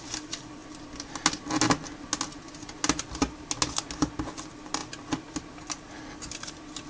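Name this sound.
paper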